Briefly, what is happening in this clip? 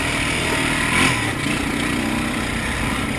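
ATV engine running steadily under way on a rough, muddy trail, with a few knocks and clatter from the machine going over the ruts and rocks.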